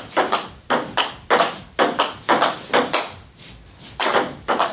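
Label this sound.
table tennis ball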